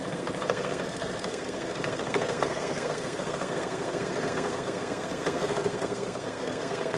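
Brother Luminaire single-needle embroidery machine stitching out a design, its needle bar running in a fast, steady rhythm.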